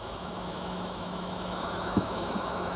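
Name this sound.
gas torch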